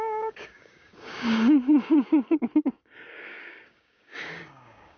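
A man's wordless reactions at an avalanche: a held "ooh" at the start, then a loud burst of laughter a little over a second in, followed by heavy breathy exhales, the last one falling in pitch like a sigh.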